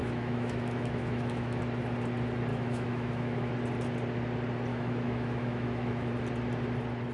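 Airbrush air compressor running with a steady electric hum and a haze of air noise, cutting off abruptly near the end.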